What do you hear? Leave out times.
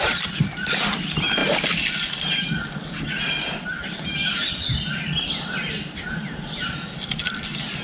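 Summer lakeside ambience.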